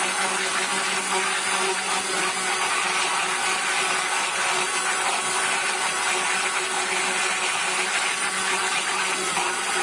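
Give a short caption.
Countertop blender running steadily at low speed, whirring as it mixes a liquid cake batter of cola and eggs while pieces of softened butter are spooned in.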